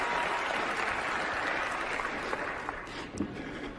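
Large audience applauding, the applause thinning out and fading over the last second or so.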